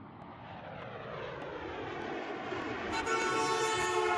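A vehicle approaching and growing steadily louder, then sounding its horn in one steady blast starting about three seconds in.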